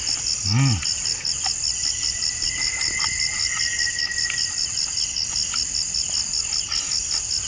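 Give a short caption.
Night chorus of crickets: a steady, fast-pulsing high trill.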